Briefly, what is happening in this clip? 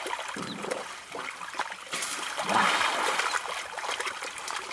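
African elephant calves wallowing in a muddy waterhole: thick mud and water sloshing and splashing, swelling and easing irregularly as they roll and push through it.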